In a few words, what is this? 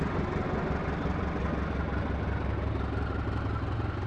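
diesel locomotive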